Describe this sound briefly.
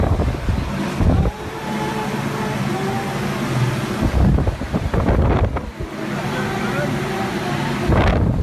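Air from a large industrial floor fan buffeting the microphone in several loud rumbling gusts, over a steady hum.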